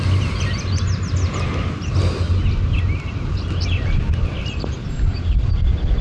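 Small songbirds chirping and calling over a steady low rumble, with a few soft thumps near the end.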